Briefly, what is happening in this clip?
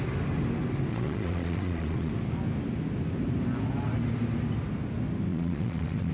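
Dongfeng S1115 single-cylinder diesel engine running steadily, a loud, unbroken low-pitched machine sound.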